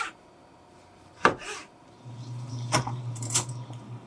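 Chef's knife knocking on a cutting board as it slices through a tomato: a few separate sharp knocks, the loudest about one and a half seconds in. From about two seconds in, a low steady hum joins, with a few more clinks and knocks.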